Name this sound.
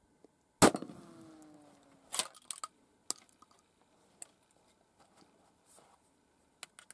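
shotgun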